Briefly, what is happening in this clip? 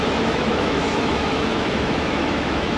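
Heavy-duty wrecker's diesel engine running at a steady idle under a constant hiss.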